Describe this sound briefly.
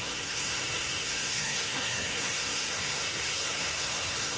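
Loud, steady din of aluminium foundry casting machinery: a constant high hiss over a faint hum.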